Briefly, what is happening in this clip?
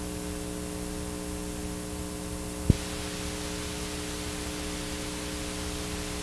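Playback noise from the blank end of a videotape.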